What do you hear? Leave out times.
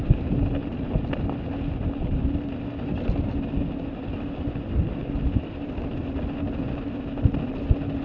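Mountain bike rolling fast down a dry dirt and gravel trail: steady tyre and rolling noise with a constant hum.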